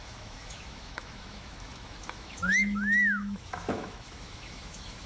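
Mobile phone ringing with a wolf-whistle ringtone: one rising whistle, then one that rises and falls, with a low buzz under them.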